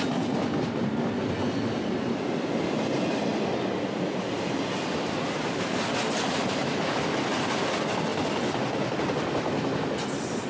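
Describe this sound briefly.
Double-stack intermodal freight train's well cars rolling past at close range: a steady rumble and clatter of steel wheels on rail.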